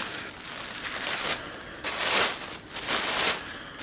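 Clear plastic bag crinkling as it is pulled off and bunched in the hand, in several uneven spells of rustling.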